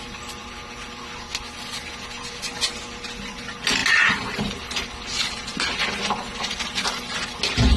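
Metal spatula knocking and scraping against a large metal pan of pork hocks and taro in water as it is stirred, starting with a sharp clatter about three and a half seconds in, followed by smaller clinks and a dull knock near the end. Before the clatter there are only faint scattered ticks.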